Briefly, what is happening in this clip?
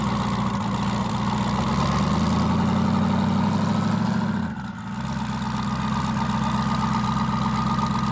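Twin-turbo Dodge Challenger SRT Demon's V8 engine.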